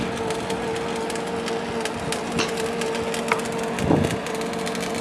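Truck-mounted borewell drilling rig running steadily: a constant whine over dense machine noise, with a dull knock about three and a half seconds in.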